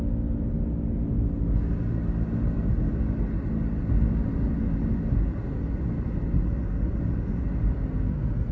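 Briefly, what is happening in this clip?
Vehicle driving at road speed: a steady low engine drone and road rumble.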